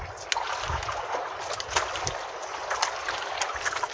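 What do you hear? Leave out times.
Water lapping and splashing against a small outrigger fishing boat, with frequent small clicks and knocks and a few low thumps from the boat.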